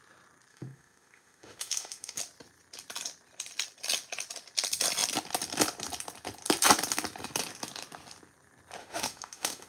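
Plastic wrapper of a Topps 2022 Series 2 baseball-card pack being torn open and crinkled by hand: a dense run of irregular crackling that starts about two seconds in, is loudest in the middle and tapers off near the end.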